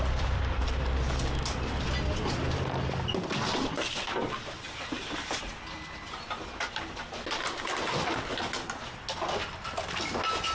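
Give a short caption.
Household junk and debris being handled and dumped: scattered knocks, clatters and scrapes of wood, metal and plastic.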